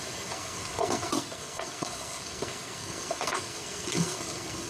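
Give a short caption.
Scattered light clicks and knocks of kitchen utensils, about eight in all and some in quick pairs, over a steady low hiss of the pan on the stove.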